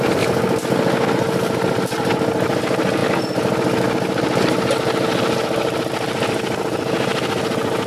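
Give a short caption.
Portable concrete mixer running steadily: its small engine hums while the drum turns and the wet concrete and gravel inside tumble with an irregular clatter.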